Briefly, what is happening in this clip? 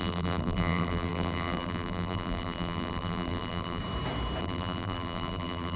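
R32 New York subway train running through a tunnel, heard from inside the lead car: a steady rumble of wheels on rail.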